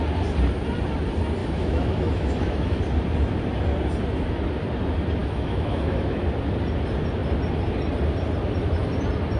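Steady shopping-mall ambience: a continuous low rumble under an indistinct murmur of crowd voices.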